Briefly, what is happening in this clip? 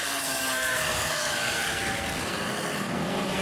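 Several vintage racing go-kart two-stroke engines running hard as the karts pass, their pitches rising and falling and overlapping.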